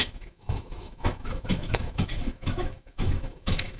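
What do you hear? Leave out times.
Cat's paws working inside a ceramic sink basin: irregular light taps and scrapes on the porcelain.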